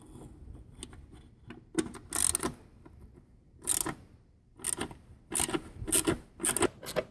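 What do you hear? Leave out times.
Hand ratchet clicking as a socket on an extension turns bolts out.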